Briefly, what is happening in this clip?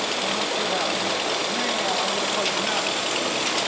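Drop-type case packer and conveyor for 5-litre plastic jugs running, with steady loud machine noise.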